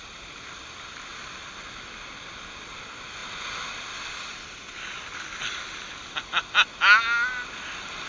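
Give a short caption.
Small surf washing up a sandy beach.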